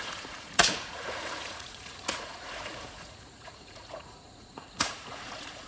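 Three sharp slaps on pond water, the first the loudest, each followed by a brief splash and trickle: the water surface is being beaten to drive fish into a net.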